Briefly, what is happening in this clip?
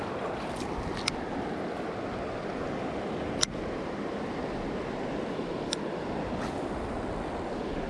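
Steady rush of a river running over rocky shallows.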